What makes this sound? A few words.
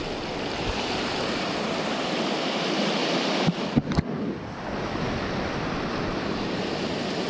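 ocean waves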